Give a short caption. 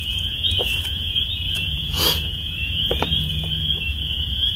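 A chorus of frogs calling, a steady high-pitched trill, over a low rumble. A few short rustles or clicks stand out.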